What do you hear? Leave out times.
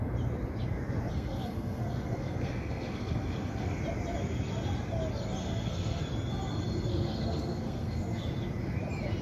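Outdoor ambience: a steady low background rumble with small birds chirping faintly on and off.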